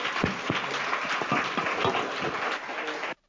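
Audience applauding, with a few sharper single claps standing out. The applause cuts off suddenly near the end.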